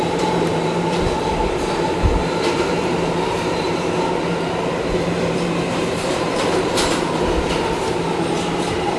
Soundscapes > Urban
Subway ride NYC
Riding inside the NYC train between stops Classon and Bedford Nostrand. Recorded on an H4n Pro. Doors open and close.
inside, metro, train